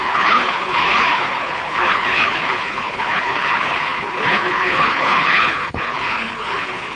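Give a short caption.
Several high-revving 50cc two-stroke racing motorcycle engines, all going at once. Their high, buzzing pitch keeps rising and falling as they are revved.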